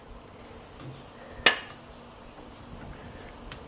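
One sharp click about halfway through, then a faint tick near the end, as a SawStop dado brake cartridge is pushed into its mount inside the table saw.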